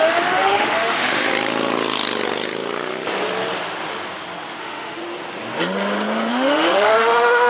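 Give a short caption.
Liberty Walk Ferrari 458 Italia's V8 running through an Armytrix aftermarket exhaust, revving and accelerating hard in about four loud pulls, its pitch climbing high and dropping back with each one.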